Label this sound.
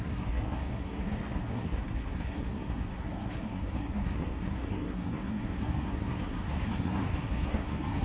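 freight train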